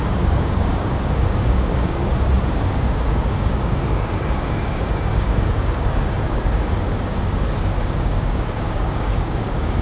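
Steady city background noise: a constant low rumble with an even hiss over it, like distant road traffic.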